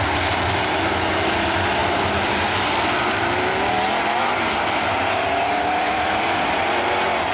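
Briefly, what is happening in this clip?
Several demolition derby trucks' engines revving up and down at once, a continuous mix of overlapping rising and falling engine notes over dense noise.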